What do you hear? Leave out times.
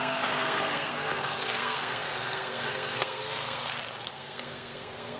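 Formula Offroad buggy's engine running hard as it hydroplanes across a pond, with a hiss of water spray from its paddle tyres.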